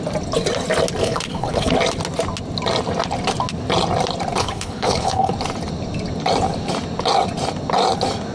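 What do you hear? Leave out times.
Partly frozen, slushy water being poured from a container, with many small knocks and clicks of ice chunks.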